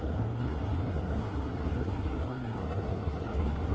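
Steady, even hiss inside a car's cabin, with no rhythm or pitch to it.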